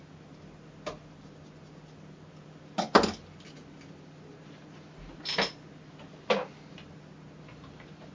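Small screwdriver and the plastic shell and parts of a Logitech G703 mouse knocking and clicking on a work mat during reassembly: five separate short taps, the loudest a double knock about two and a half seconds in.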